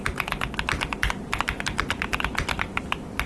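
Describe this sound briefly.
Typing on a CIY GAS67 gasket-mount mechanical keyboard.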